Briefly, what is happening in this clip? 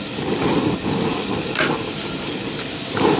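Chicken pieces blanching in boiling water in a nonstick frying pan: a steady low bubbling, broken by occasional sharp clicks of metal tongs knocking against the pan as the pieces are turned.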